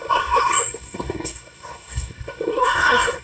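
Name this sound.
cat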